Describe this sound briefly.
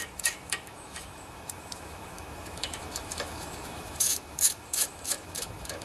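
Socket ratchet with an extension clicking in several short runs of rapid clicks, with pauses between, as already-loose valve-cover bolts are backed out of a Briggs & Stratton 16 HP OHV engine.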